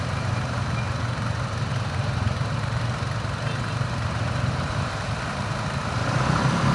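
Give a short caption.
Motorcycle engines idling at a standstill in traffic, a steady low hum.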